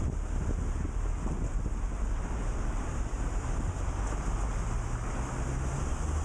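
Wind buffeting the microphone: a steady low rumble with a hiss over it, and a faint click near the end.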